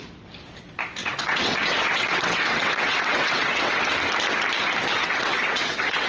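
Audience applauding: a few scattered claps about a second in, swelling quickly into full applause that holds for several seconds, then dying away near the end.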